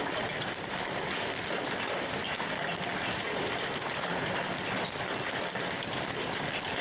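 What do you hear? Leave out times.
Large hailstones falling in a hailstorm: a dense, steady clatter of impacts with frequent sharp cracks from single stones.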